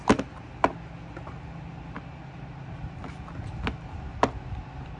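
A few sharp clicks or knocks, irregularly spaced, over a steady low hum.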